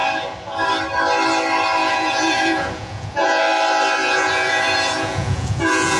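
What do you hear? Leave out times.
Canadian Pacific diesel locomotive's air horn sounding a long run of blasts with short breaks, a chord of several tones, signalling for a grade crossing. The low rumble of the passing train runs underneath.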